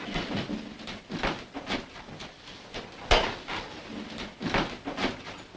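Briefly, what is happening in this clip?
Footsteps and scattered knocks and thumps of a person moving about a small room.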